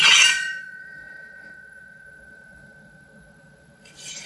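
Steel twin-disc clutch parts clank together once, leaving a clear metallic ring that fades slowly over about four seconds. A softer clink comes near the end.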